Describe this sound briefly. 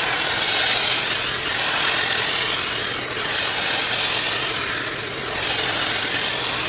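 EGFKI high-velocity dog dryer blowing at about half power: a steady rush of air over a low motor hum, swelling and easing as the comb nozzle is worked through a pug's thick double coat.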